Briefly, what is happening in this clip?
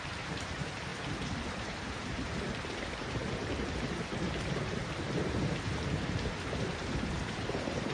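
Steady rain falling on leaves and a wet paved yard, an even hiss.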